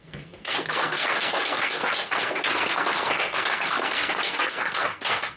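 The last chord of two classical guitars dies away, then a small audience applauds for about five seconds, the clapping starting about half a second in and thinning out near the end.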